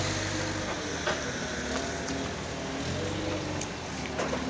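Truck diesel engine idling steadily, with a few light knocks.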